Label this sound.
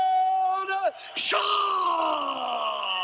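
announcer voice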